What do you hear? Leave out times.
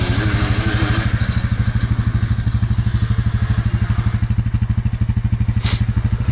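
Quad (ATV) engine idling close by with a steady, even low pulse.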